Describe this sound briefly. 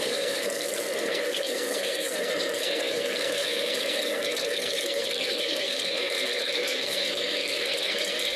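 Commercial high-flame gas wok burner running steadily.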